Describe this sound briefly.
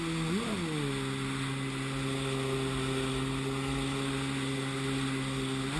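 Yamaha WaveBlaster 701 jet ski's two-stroke engine running at a steady cruising pitch.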